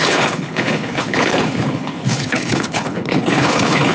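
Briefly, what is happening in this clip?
Plastic bag crinkling and rustling in the hands, with many small irregular clicks and taps, as sugar-coated cinnamon roll pieces are taken out and set into a baking dish.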